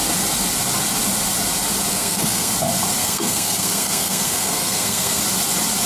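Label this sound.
frying onions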